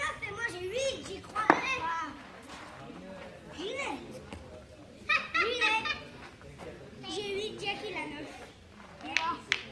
Sigale, Alpes-Maritimes - Two boys playing Petanque.
[Hi-MD-recorder Sony MZ-NH900, Beyerdynamic MCE 82]
Sigale, France, 18 August 2014